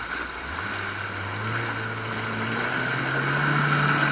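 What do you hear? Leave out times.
Motorboat engine running under way while towing.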